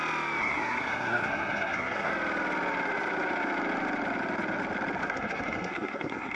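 RC helicopter's motor and rotor spinning down, a whine falling steadily in pitch, turning into a rapid flutter near the end as the rotor slows, with the helicopter lying in the grass.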